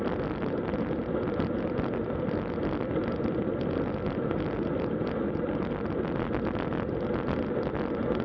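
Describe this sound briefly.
Steady wind rushing over the camera microphone of a road bike at about 35 km/h, a loud even noise with no let-up.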